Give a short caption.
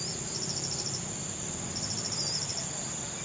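Insects calling.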